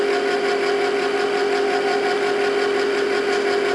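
Wall-mounted electric can opener running with a steady, unbroken hum, turning the tin as it cuts around the lid.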